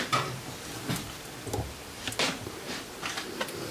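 A few faint ticks and rustles as gloved hands rub dried herbs into the skin of a raw duck on a wooden cutting board.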